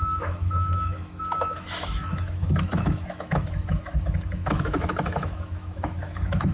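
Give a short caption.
Computer keyboard typing and clicking, irregular and dense, over a steady low electrical hum.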